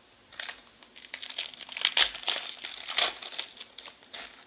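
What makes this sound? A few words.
foil wrapper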